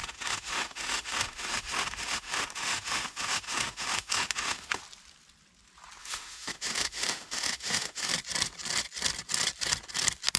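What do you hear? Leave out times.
Hand chainsaw chain, strung taut on a bent sapling as a bow saw, cutting through a log.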